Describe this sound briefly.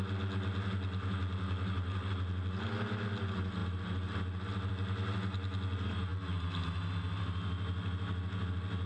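DJI Phantom quadcopter's motors and propellers humming steadily, heard close up through the camera mounted on the drone, the pitch wavering slightly now and then.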